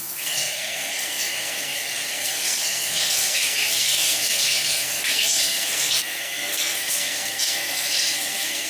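Overhead rain shower head turned on about half a second in, then running: a steady hiss of water spraying down onto a person and the glass screen, swelling and dipping unevenly as he moves under the stream.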